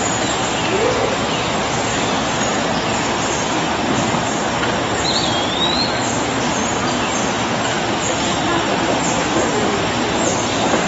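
Outdoor ambience: a steady background hiss with scattered faint high chirps, and a clear whistled glide that rises and falls about five and a half seconds in, with another near the end.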